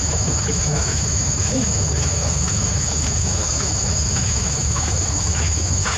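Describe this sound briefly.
A steady, high-pitched chorus of forest insects, droning on two unbroken high tones, over a low steady rumble.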